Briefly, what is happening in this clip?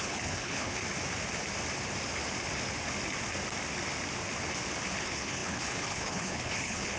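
Garden pond fountains splashing steadily, a constant rushing hiss of water jets falling back into the pond.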